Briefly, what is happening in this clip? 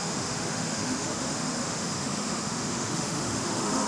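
Steady outdoor background noise: an even hiss with a low rumble underneath, unchanging and without distinct events.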